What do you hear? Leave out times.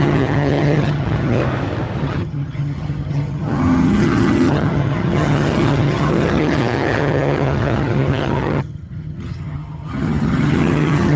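Motocross bike engines, among them a Kawasaki KX450F, revving up and dropping off in repeated rising and falling sweeps as the bikes race. The sound changes abruptly a few times where one stretch cuts to the next.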